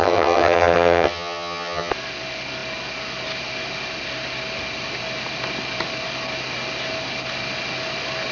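Steady loud hiss with a constant thin hum, the noise of an old camcorder's audio track. A short loud rushing burst comes about half a second in.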